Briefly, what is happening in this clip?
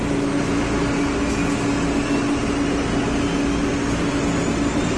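Seoul Metro Line 3 3000-series train with GEC chopper control running: a loud steady rumble of the moving train.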